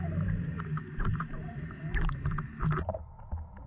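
Underwater camera audio: a steady low rumble of water with scattered sharp clicks and knocks, the loudest about two and a half seconds in, and a short bending tone near the start.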